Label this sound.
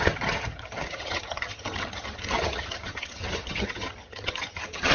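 plastic bag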